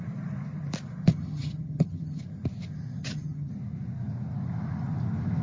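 Low steady rumble of a car, with a few sharp clicks between about a half and three seconds in, and a rising rush of noise near the end.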